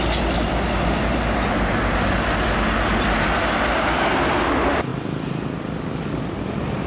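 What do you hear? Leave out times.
Diesel trucks driving past at close range with motorcycles and road traffic: engines running over tyre noise.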